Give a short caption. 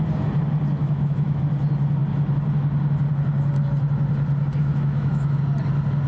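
Running noise of a Tohoku Shinkansen Hayabusa train heard inside the passenger cabin: a steady low hum with rushing noise over it, unbroken throughout.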